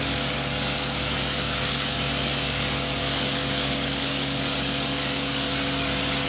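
Kärcher K7 Full Control pressure washer running steadily: a constant hiss of the water jet blasting the patio paving over the steady hum of the machine's motor and pump.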